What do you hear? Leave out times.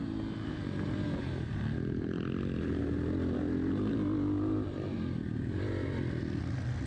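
Dirt bike engine running under load on a trail ride, its pitch rising and falling as the throttle is opened and eased off, with brief drops a few times where the rider backs off.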